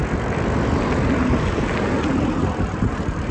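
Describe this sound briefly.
Bicycle being ridden.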